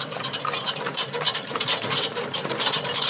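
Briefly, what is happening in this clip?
Horse-drawn cart rattling and clattering as it rolls along a gravel road: a dense, fast, irregular rattle with a low rumble underneath.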